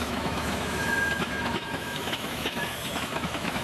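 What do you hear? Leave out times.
A High Speed Train with Class 43 diesel power cars pulling out.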